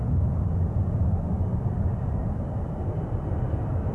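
Twin-engine business jet at takeoff power, a steady deep rumble from its rear-mounted turbofans as it lifts off and climbs away, easing slightly toward the end.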